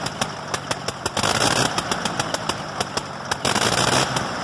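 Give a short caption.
1918 Gnome rotary aircraft engine running on a test stand, a fast staccato of firing pulses.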